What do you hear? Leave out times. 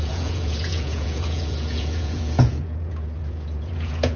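Tap water running into a stainless steel bowl of red spinach leaves.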